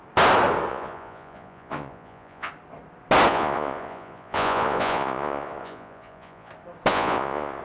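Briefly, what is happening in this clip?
Gunshots inside an indoor shooting range.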